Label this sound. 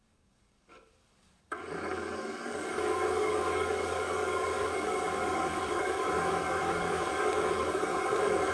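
lathe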